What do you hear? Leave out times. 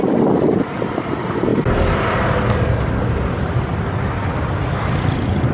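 Steady road-vehicle noise, an even rumbling hiss.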